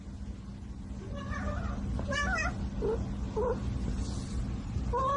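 A cat meowing faintly several times in short calls, with a slightly louder rising meow near the end.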